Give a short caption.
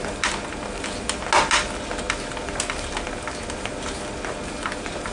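Small Torx screwdriver driving an over-long screw into the plastic housing of a Dyson DC07 vacuum cleaner: scattered light clicks and ticks as the driver is turned and regripped.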